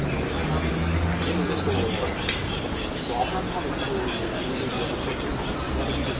stuttgart, königstr, shopping zone
walking in the shopping zone in the aearly evening, passengers and the sound of tvs broadcasting the soccer masters
soundmap d - social ambiences and topographic field recordings